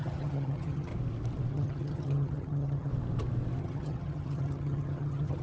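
A small boat's engine running at a steady low idle, a constant low hum under a haze of wind and water noise, with a short click right at the start.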